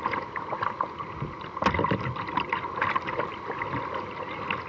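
Whitewater rushing over river falls, with irregular splashes and knocks of water against a kayak's hull; the sharpest knock comes about two seconds in.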